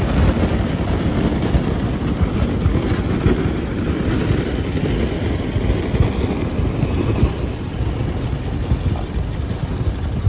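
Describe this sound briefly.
A Jeep's engine running steadily, with wind noise on the microphone.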